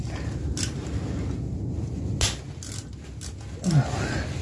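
Sharp metal clicks from a wrench working the cover bolts of a Lifan 150cc ATV engine as they are loosened: a faint one under a second in and a louder one a little past halfway, with a short low falling sound near the end.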